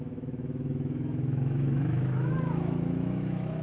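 An engine running, growing louder over the first two seconds and then holding steady.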